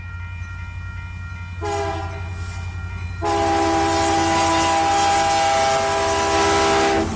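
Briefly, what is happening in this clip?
Union Pacific freight locomotive sounding its multi-chime air horn at a grade crossing.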